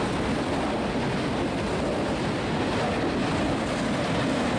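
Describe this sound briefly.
Steady road noise of a work truck driving with a trailer in tow, heard from inside the cab, with light rattling over the top.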